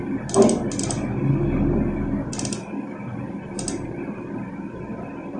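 Four faint computer mouse clicks: a pair close together about half a second in, then single clicks near three and four seconds, over a low room hum.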